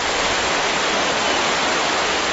The noise of the river in forest
The sound of the river with boulders. The birds sing in the forest environment.
ambience, bird, river, nature, ambient, birds